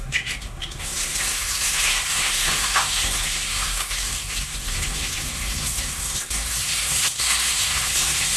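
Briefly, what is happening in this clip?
Sliced onions frying in hot oil in a kadai, stirred.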